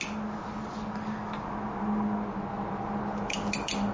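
Short clusters of sharp clicks, once at the start and again near the end, as car-battery test leads are touched to an automatic transmission solenoid and its valve moves. A solenoid that clicks when it is energized is working; a broken one makes no sound.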